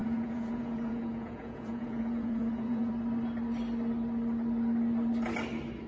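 Electric crane hoist motor running with a steady hum while it carries the heavy drum, dipping briefly about two seconds in, then stopping with a knock near the end.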